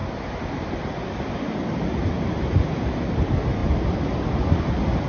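Large ocean waves breaking and washing over a rock shelf, a steady rushing surf with a low, gusty rumble of wind on the microphone.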